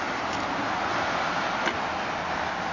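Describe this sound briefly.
Steady noise of the remote-started 2007 Chevrolet Impala running, with a few light clicks from the key fob and the trunk latch as the trunk is released.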